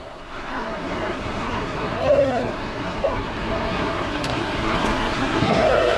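Ocean surf washing onto a sandy beach, a steady rushing wash that swells up about half a second in. A few short, low hooting calls sound over it, three times.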